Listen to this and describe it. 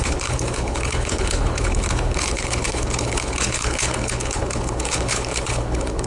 Sound effects > Objects / House appliances
TOYMisc-Blue Snowball Microphone, MCU Rubik's Cube, Playing Nicholas Judy TDC
Playing with a rubik's cube.
Blue-brand, Blue-Snowball, foley, play, rubiks-cube, toy